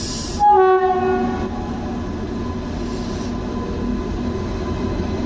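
Locomotive horn of an approaching train: one loud blast, about a second long, starting about half a second in, its pitch dipping at the start. A short hiss comes just before it and again about two and a half seconds in, over the steady hum of the trains.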